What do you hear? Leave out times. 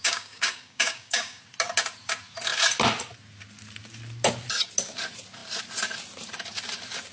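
Metal parts clinking and knocking as they are handled by hand under a car: irregular sharp clinks, knocks and scrapes.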